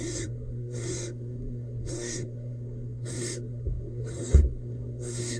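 Barn owl nestlings' hissing begging calls, each a harsh breathy hiss about a third of a second long, repeated roughly once a second over a steady low hum. One dull thump about four and a half seconds in.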